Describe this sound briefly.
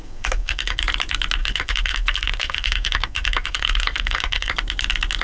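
Continuous fast typing on a Mode65 aluminium 65% mechanical keyboard with lubed Gazzew Boba U4T tactile switches on a POM plate and GMK keycaps, a dense stream of key clacks broken by a few short pauses.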